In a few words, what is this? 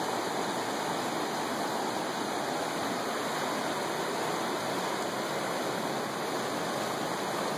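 river rapids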